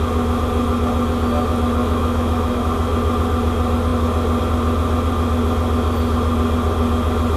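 Steady mechanical hum of a ship's running machinery: a deep, constant drone with a fainter higher hum over it, unchanging throughout.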